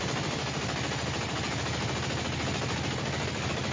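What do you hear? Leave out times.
Band sawmill cutting through a log: a loud, steady, harsh noise of the blade in the wood.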